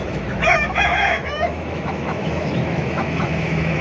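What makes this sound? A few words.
fowl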